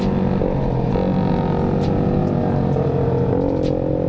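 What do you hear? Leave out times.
Yamaha Jupiter MX 135's stock single-cylinder four-stroke engine running hard at steady high revs under way. Its pitch dips briefly a few times.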